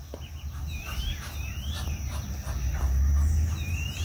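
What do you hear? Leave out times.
Ducklings peeping.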